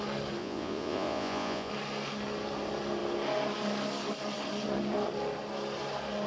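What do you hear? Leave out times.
A pressure washer running, a steady hum under the hiss of the water jet.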